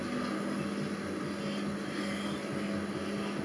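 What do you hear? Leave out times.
Exercise bike being pedaled steadily: a constant whirring hum with a few faint clicks.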